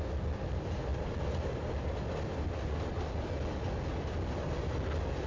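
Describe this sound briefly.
Freight cars of a mixed manifest train, tank cars and covered hoppers, rolling across a steel trestle bridge: a loud, steady rumble of wheels on rail and steel structure.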